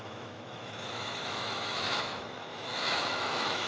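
Oxygen jetting from a copper tube onto a burning plastic bottle cap: a steady rushing hiss that swells and eases, loudest about three seconds in.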